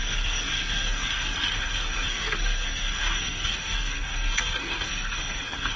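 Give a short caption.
Sailboat under way in choppy water: a steady rush of water and wind with a low rumble.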